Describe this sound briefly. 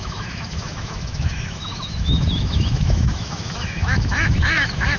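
Birds calling: a few high chirps.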